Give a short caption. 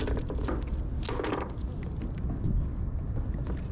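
A herring flapping on a wooden pier deck.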